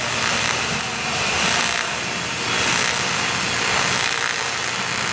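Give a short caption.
TIG welding arc on 6061 aluminum, a steady buzzing hiss.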